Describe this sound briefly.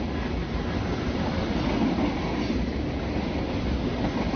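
Freight train cars rolling past close by: a steady, loud noise of steel wheels running over the rails, unbroken throughout.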